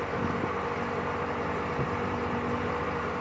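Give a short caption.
Speedboat's outboard motor running steadily at speed, with the rush of the churning wake and water under the hull.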